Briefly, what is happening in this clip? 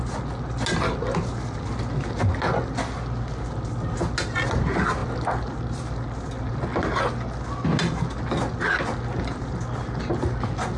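A utensil stirring beef and broccoli in a frying pan, scraping and knocking against the pan irregularly, over a faint steady background noise.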